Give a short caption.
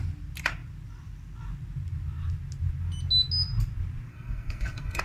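Hotpoint Ariston front-loading washing machine tumbling a deliberately unbalanced load at low drum speed: a steady low motor hum and rumble with three sharp knocks from the load and drum.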